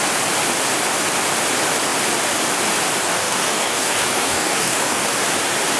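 Mountain waterfall cascading down over boulders: a loud, steady rush of falling water.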